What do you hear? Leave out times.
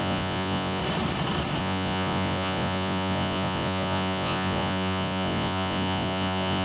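Harley-Davidson WLA's 45-cubic-inch flathead V-twin running steadily at idle after being kick-started.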